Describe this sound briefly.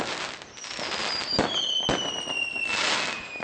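Consumer aerial fireworks going off in rapid succession: a continuous run of sharp bangs and crackles.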